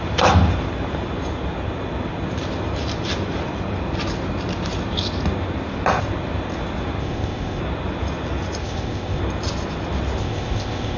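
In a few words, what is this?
kitchen knife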